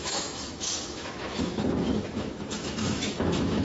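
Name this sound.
picture frame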